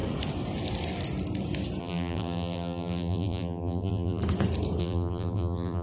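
Flaky baked puff pastry crackling and squishing as it is torn apart by hand, with scattered small crackles over a low steady hum.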